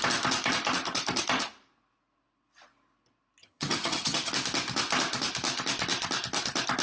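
Pampered Chef Food Chopper, a spring-loaded plunger chopper, pumped rapidly on chocolate: fast clacking, about five or six strokes a second, in two bouts with a pause of about two seconds between.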